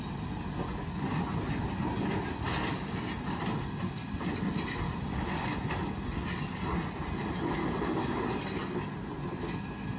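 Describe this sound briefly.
Large Volvo crawler excavator's diesel engine running steadily under load, with rock clattering and knocking as its bucket digs through broken stone, a few louder knocks standing out.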